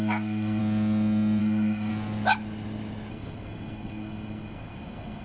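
Large ship's horn sounding one long, deep blast that cuts off a little over one and a half seconds in, its low hum fading away over the next few seconds. Three short high sounds are heard over it.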